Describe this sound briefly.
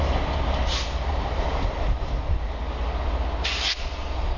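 A Class 67 diesel locomotive and its passenger coaches pass close by: a steady engine drone and rumble, with the wheels clicking rapidly over the rail joints.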